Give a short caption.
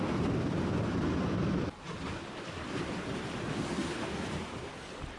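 Sea waves washing against the rocks of a breakwater, with wind buffeting the microphone.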